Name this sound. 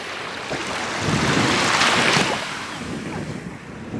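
sea waves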